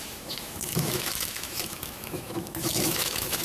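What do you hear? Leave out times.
Blue masking tape being peeled off a motorcycle saddlebag lid and crumpled in the hand: irregular ripping and crinkling, in several spells with short pauses between them.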